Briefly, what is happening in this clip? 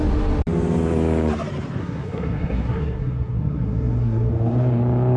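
BMW E36's M54B30 3.0-litre straight-six at racing speed on track.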